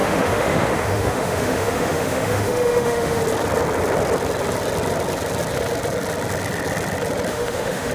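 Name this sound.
vehicle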